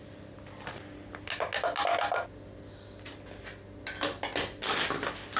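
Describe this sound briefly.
Kitchen handling at a stainless steel food processor bowl.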